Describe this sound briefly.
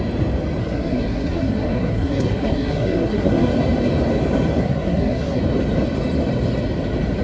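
Freight train cars (hoppers, gondolas, flatcars) rolling past close by: a steady rumble of steel wheels on rail.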